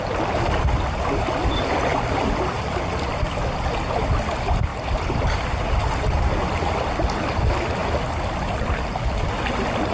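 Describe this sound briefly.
Brook water running steadily over stones.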